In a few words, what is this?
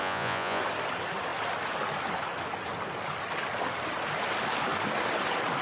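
water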